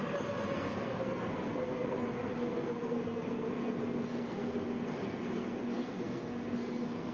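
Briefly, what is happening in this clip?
Madrid Metro Serie 8000 electric train pulling out.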